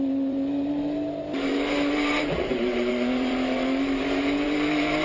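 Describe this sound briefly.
Nissan Skyline GT-R R32 race car's RB26DETT 2.6-litre twin-turbo straight-six accelerating hard, its pitch rising through each gear and dropping at each upshift. The sound jumps abruptly in level and tone several times as short clips change.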